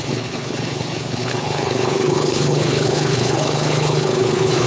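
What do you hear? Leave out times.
A motor vehicle engine passing by.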